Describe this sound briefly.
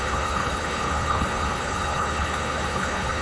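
Electric heat gun running steadily, its fan and airflow making a constant hiss with a high whine.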